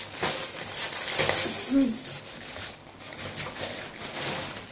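Plastic postal mailer bag crinkling and rustling in irregular bursts as it is handled and opened by hand.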